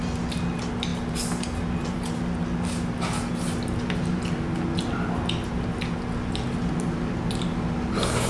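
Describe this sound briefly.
Close-up eating of seafood.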